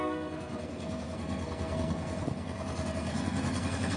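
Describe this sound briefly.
Diesel locomotive horn sounding three blasts (long, short, long) over the steady running of an EMD SD7's 567 diesel engine. The horn chord is the loudest sound; the engine drone carries on under it and between the blasts.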